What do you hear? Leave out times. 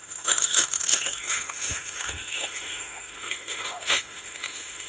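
Plastic instant-noodle packets being torn open and crinkled by hand.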